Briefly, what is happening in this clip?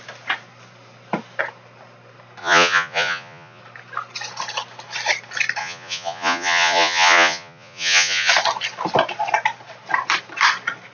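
A cardboard retail box of baseball card packs being opened and the foil packs handled: irregular rustling, crinkling and scraping of cardboard and wrappers in short spells with brief pauses between.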